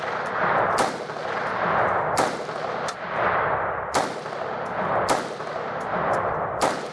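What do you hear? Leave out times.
AR-15 rifle fired from the bench.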